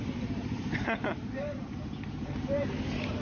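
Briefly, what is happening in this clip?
An engine idling with a steady low rumble, with short bits of people's voices over it.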